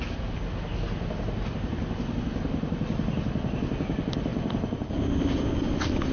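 A motor vehicle running: a steady low rumble that grows louder about five seconds in.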